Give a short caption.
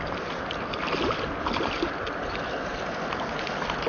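Water lapping at the shore with steady wind noise, and a few faint, irregular light splashes or ticks.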